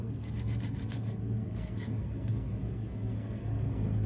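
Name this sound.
hand saw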